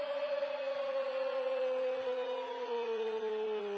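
A football commentator's long drawn-out goal cry, one held "Gooool" shouted at full voice, sliding slowly down in pitch, celebrating a goal just scored.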